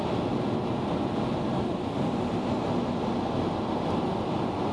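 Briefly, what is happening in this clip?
Steady low rumble of tyre and road noise with the engine underneath, heard inside a car's cabin at motorway speed.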